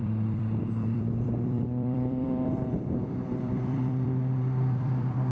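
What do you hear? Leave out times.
Engine drone.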